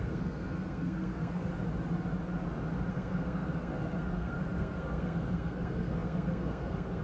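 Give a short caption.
Electric PCC streetcar running past close by and drawing up to the stop.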